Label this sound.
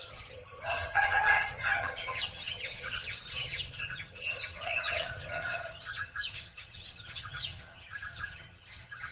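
chicken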